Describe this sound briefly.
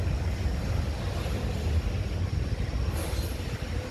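Double-stack intermodal container train rolling past: a steady low rumble of the cars on the rails.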